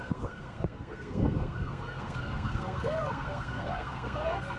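Emergency vehicle siren in its fast yelp mode, its pitch rising and falling about four times a second, over a steady low rumble.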